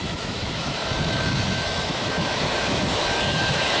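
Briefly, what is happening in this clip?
Embraer E195 airliner's twin turbofan jet engines running at low power on the ground, a steady rushing drone.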